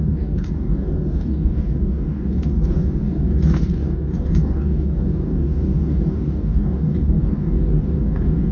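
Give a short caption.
Steady low rumble in the cabin of an Airbus A319 taxiing after landing, its CFM56 engines running at taxi power along with the rumble of the rolling gear.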